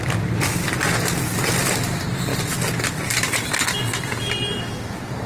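Plastic packaging and paper crinkling and rustling as hands handle a polybag and its invoice, with a cluster of sharp crackles about three and a half seconds in. A low steady hum runs underneath.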